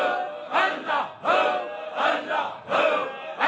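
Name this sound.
chanting crowd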